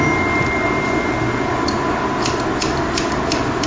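Hairdressing scissors snipping wet hair: a run of quick, crisp snips, about eight of them, starting about halfway through.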